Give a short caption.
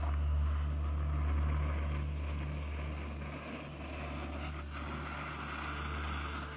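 Butane blowtorch on a gas cartridge.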